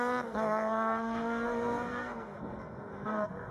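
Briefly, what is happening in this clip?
Rally car engine at full throttle on a tarmac stage.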